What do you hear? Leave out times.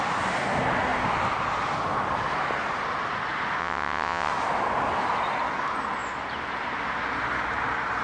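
Steady road traffic, cars and lorries passing one after another.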